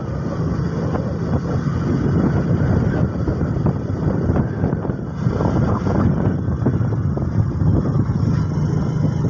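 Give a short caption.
Motorcycle riding along a road: its engine running steadily under heavy wind rush over the microphone.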